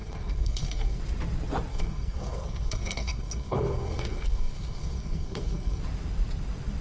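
Scattered small clicks and light knocks of plastic powder vials and a brass loading funnel being handled while a black-powder muzzle-loading pistol is loaded. There is a quick run of clicks about two and a half seconds in, a duller knock just after, and one sharp click near the end.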